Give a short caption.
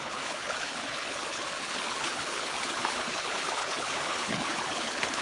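Shallow, muddy stream running over stones and earth: a steady rush and trickle of water.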